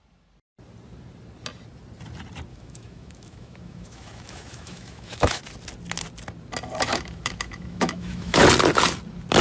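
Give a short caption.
Crumbly, crunchy slime being stretched and kneaded by hand: dense crackling and tearing with many small pops.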